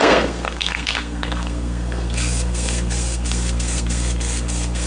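Aerosol spray-paint can spraying black paint onto a sheet-metal saw blade guard, a high hiss in quick pulses from about two seconds in. A short, loud rustling noise comes right at the start and a few sharp ticks about a second in, over a steady low hum.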